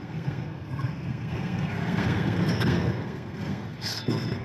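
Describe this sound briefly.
A motor vehicle passing by.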